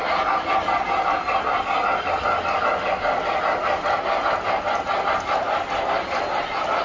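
Tinplate toy trains running on a model railroad layout: a steady mechanical clatter and hum of wheels and motors on the track.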